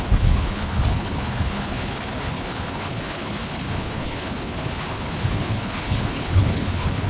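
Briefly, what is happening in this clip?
Steady rain falling, with thunder rumbling.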